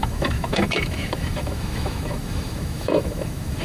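A few sharp knocks and clatter on a plastic fishing kayak as a freshly landed flathead is handled on deck: two close together about a second in and another near three seconds, over a steady low rumble.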